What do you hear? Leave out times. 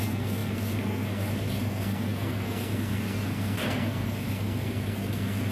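Steady low hum of commercial kitchen equipment, with a few faint clicks and rustles of food being handled.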